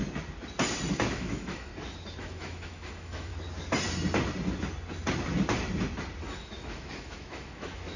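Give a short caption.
Long Island Rail Road bilevel passenger train passing at speed, its wheels clacking irregularly over rail joints and switches.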